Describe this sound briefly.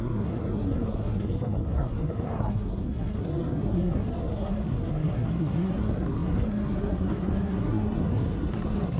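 ATV engine running steadily as it is ridden.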